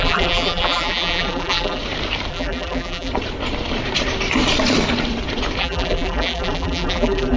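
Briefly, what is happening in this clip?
Mountain bike tyres rolling over dry fallen leaves and twigs on a dirt trail: a continuous crackling rustle, with scattered clicks and knocks as the bike jolts over bumps.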